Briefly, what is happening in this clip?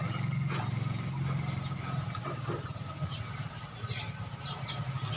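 A steady low hum with faint bird chirps scattered over it, and a couple of light clicks and scrapes as charred rice husk is scooped from a basin.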